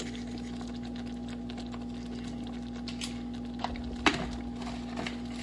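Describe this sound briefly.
Scattered light clicks and taps of a plastic Parmesan cheese shaker and a measuring spoon as grated cheese is shaken out and tipped into a pan of sauce.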